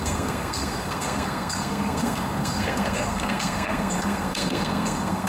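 Junghans pendulum wall clock ticking with a steady, even tick-tock from its movement. About four and a half seconds in come two louder knocks as a hand touches the wooden case.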